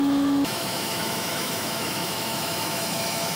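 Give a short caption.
Instant noodle production line machinery running: a loud, steady mechanical hum with hiss, which shifts abruptly a few times.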